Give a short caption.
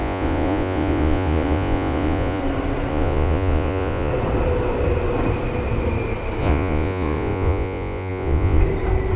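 Seibu 2000 series electric commuter train running, heard from inside the car: a steady rumble of wheels on rail with a motor and gear whine.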